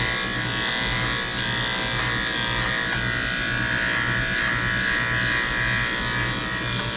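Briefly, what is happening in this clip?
Electric dog grooming clippers fitted with a #10 blade running steadily while being worked over a dog's coat, trimming the hair smooth.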